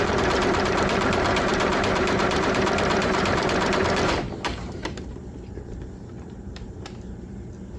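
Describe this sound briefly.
Electric household sewing machine stitching fast on a zigzag stitch.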